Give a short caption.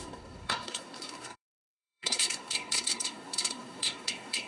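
Spark plug socket being turned by hand to unscrew a loosened spark plug from a small engine, giving sharp metal clicks and clinks.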